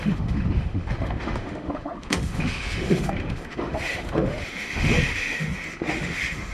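Boat at sea: wind buffeting the microphone over water noise, with scattered knocks and a higher rushing sound from about the middle and again near the end.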